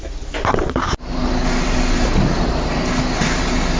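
A few quick knocks, then a sudden cut to the steady running noise of a motor vehicle engine, with a faint low steady tone.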